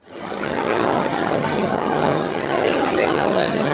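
Many voices chattering at once, fading in over the first half second, then holding steady.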